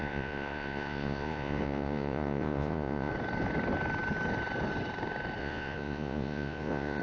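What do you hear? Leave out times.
Light military helicopter, a Gazelle, flying low: its turbine whines at one steady high pitch over a dense rotor and engine rumble.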